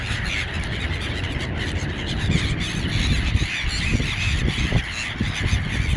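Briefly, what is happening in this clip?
A large flock of gulls calling over one another in a continuous, dense chorus of squawks. A low rumble runs underneath.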